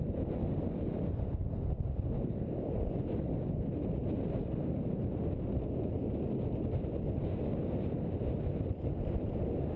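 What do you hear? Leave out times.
Steady rushing wind on a body-worn action camera's microphone, mixed with the continuous scrape and rumble of skis running over groomed snow on a downhill run.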